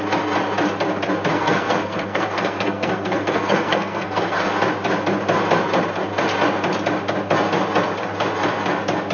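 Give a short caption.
Custard apple de-seeding machine running: a steady motor hum under continuous rapid clattering.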